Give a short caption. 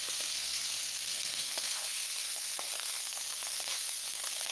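Chopped onion, garlic, scallion and hot pepper frying in hot oil with curry powder and masala: a steady sizzling hiss that starts abruptly as they go into the pan, dotted with small pops and stirring.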